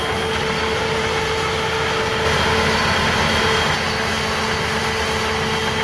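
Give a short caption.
Claas Lexion 760 combine harvester working flat out in rice: a steady, loud run of diesel engine and threshing drives with a high whine on top.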